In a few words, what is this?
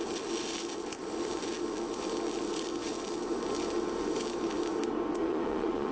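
welding arc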